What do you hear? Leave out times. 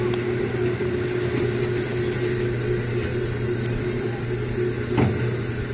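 Small ride car running along its guided track with a steady motor hum, with three short knocks as it goes.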